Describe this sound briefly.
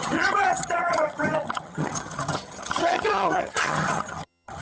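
Raised voices and scuffling during a close-quarters struggle, picked up by a police body camera.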